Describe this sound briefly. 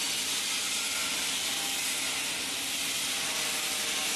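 Steady hiss and crackle from an automatic pipe-welding setup running, a column-and-boom welding head working on a pipe turning on roller stands.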